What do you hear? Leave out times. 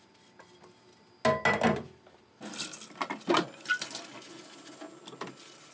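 Kitchen tap running into a stainless-steel sink as a plastic cutting board is rinsed.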